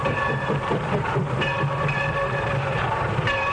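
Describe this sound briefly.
Steam locomotive pulling a passenger train slowly into a station, running with a steady rumble and a fast rhythmic clatter.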